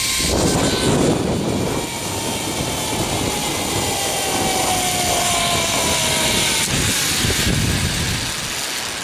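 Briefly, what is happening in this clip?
Zipline trolley pulleys running along a steel cable.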